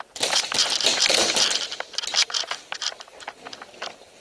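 Airsoft gunfire: a quick flurry of sharp cracks and snaps that thins out after about two seconds into a few scattered clicks.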